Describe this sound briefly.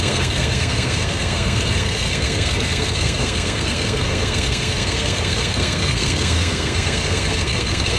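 Tractor engine running steadily under load while towing an Allis-Chalmers All-Crop 60 pull-type combine harvesting soybeans, the combine's machinery running close by. A loud, even drone with a strong low hum that holds throughout.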